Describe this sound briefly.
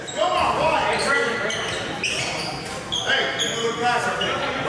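Basketball bouncing on a hardwood gym floor, repeated sharp impacts throughout, amid voices of players and spectators, all echoing in a large gymnasium.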